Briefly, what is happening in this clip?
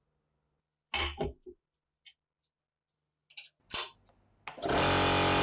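Light metal clicks and knocks as gun parts are handled.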